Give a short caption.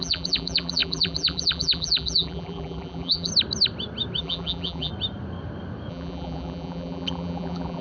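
White-headed munia singing.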